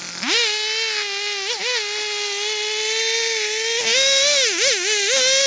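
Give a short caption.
Two-stroke chainsaw at full throttle felling a standing tree, cutting into the base of the trunk.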